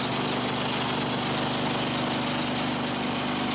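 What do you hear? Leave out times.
Twin-shaft appliance shredder running: a steady mechanical hum of its drive over a hiss of grinding scrap.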